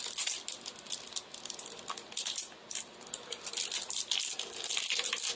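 Plastic wrapping on a pack of game cards being picked at and peeled by fingers: scattered, irregular crinkles and crackles with a brief lull partway through.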